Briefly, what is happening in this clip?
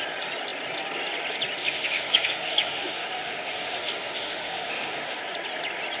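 Wetland ambience of small birds chirping and twittering over a steady faint hiss.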